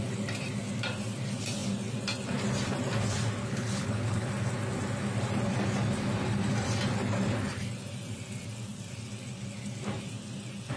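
Chicken pieces frying on a flat steel griddle, sizzling, with a metal spatula scraping and clacking against the plate as the meat is chopped and turned. The sizzle falls away for about three seconds past the middle, over a steady low hum.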